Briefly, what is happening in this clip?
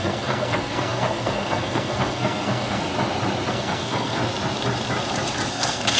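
Stretch film slitter rewinder running at speed: a steady mechanical whir from its rollers and shafts with a light regular ticking.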